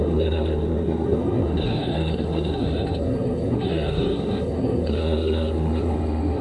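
Steady drone of a Cessna 172 Skyhawk's four-cylinder piston engine and propeller in flight, heard inside the cabin. Several short bursts of a fainter, higher hiss come and go over it.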